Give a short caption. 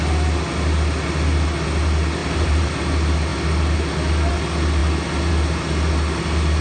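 A large engine running steadily at constant speed: a low drone that pulses slowly and evenly, with no change in pitch or level.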